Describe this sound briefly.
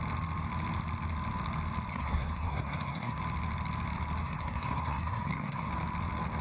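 Race boat's engine running hard at speed, over the rush and hiss of its wake and spray.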